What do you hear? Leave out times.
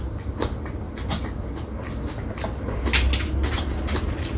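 A person chewing a mouthful of noodles and meat, with many short, sharp mouth clicks.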